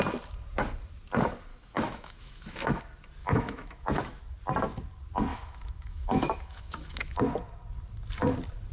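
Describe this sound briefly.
Axe blows on wood, struck in a steady rhythm.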